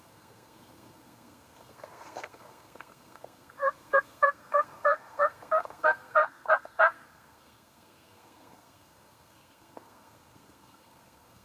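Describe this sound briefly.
Turkey calling.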